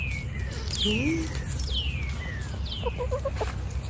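Hens calling softly as they forage: a low rising call about a second in and a short run of quick clucks past the three-second mark. Over them, a high whistled note that falls in pitch repeats four times, about once a second.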